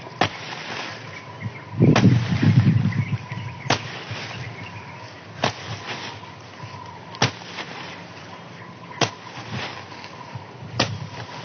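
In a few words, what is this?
hole punch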